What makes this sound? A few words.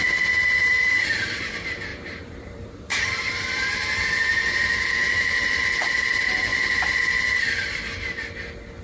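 RC helicopter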